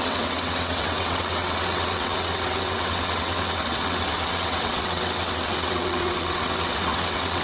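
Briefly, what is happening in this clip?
Caterpillar E120B excavator's diesel engine running steadily under working load, with a strong low hum and higher tones that waver as it digs and swings to load a dump truck.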